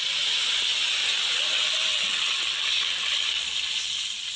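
Water poured into a wok of hot oil and fried masala, hissing and sizzling steadily as it hits the hot pan; the hiss eases off near the end.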